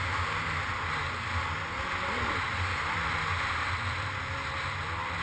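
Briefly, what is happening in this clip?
Yamaha SuperJet stand-up jet ski's two-stroke engine running on the water, its pitch wavering up and down with the throttle, under a steady rush of spray and wind on a helmet camera.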